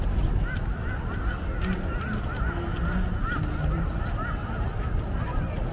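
Birds calling in a run of short, arched, honking notes, several a second, over a steady low outdoor rumble.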